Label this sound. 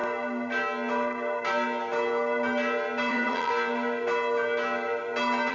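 church bell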